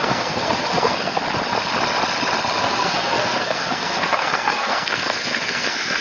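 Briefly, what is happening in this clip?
TVS Apache motorcycle being ridden: engine running with steady road and traffic noise.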